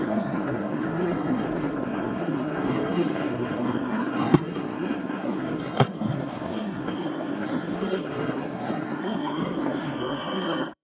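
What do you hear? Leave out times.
Inside an R188 subway car running on elevated track: a steady rumble of wheels and running gear.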